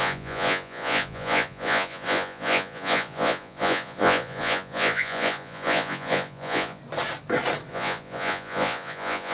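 A block of paraffin-and-beeswax rubbed quickly back and forth over a jacket's fabric seams, about four scraping strokes a second, working wax into the seams to waterproof them.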